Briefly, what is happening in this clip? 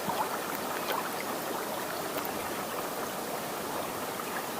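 River water flowing and lapping at the bank of the upper Volga, a faint steady gurgling.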